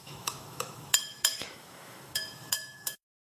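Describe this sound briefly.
Chopsticks tapping and clinking against a ceramic bowl while crushing soaked dried scallops: about eight light clicks, several ringing briefly.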